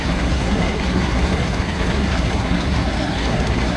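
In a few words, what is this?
diesel engine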